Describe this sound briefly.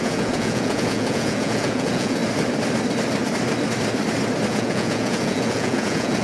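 A rail vehicle rolling steadily along the track: a continuous, even running noise that does not speed up, slow down or stop.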